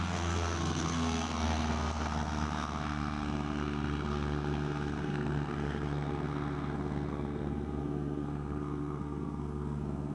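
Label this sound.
airplane engine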